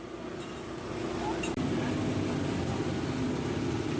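An engine running with a steady hum that grows a little louder about a second in and then holds.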